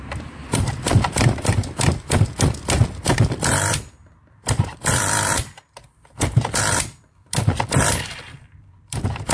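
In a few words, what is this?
nitro RC engine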